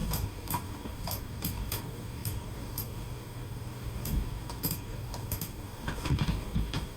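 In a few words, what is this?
computer mouse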